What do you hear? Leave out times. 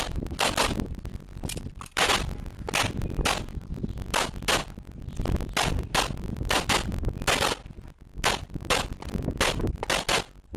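Handgun shots fired rapidly in pairs and longer strings, with short gaps between groups.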